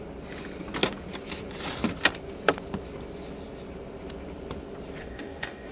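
Steady low hum inside a car cabin, with a run of sharp clicks and taps from about a half to two and a half seconds in and a few fainter ticks later, like hands handling the camera.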